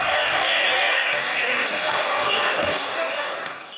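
Basketball game sound in a gym hall: voices calling and echoing, with a ball bouncing and a few sharp knocks on the court. It fades out near the end.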